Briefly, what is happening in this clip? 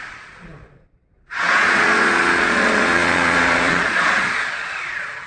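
Corded electric drill boring holes into masonry for wall plugs, a steady motor whine over grinding noise.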